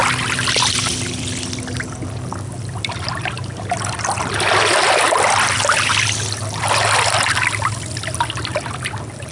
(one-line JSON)
{"title": "Costabela, Rijeka, sea", "date": "2010-03-13 14:06:00", "description": "sea sounds on the beach.", "latitude": "45.35", "longitude": "14.35", "timezone": "Europe/Zagreb"}